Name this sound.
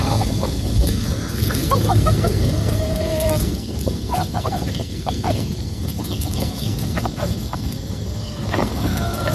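rooster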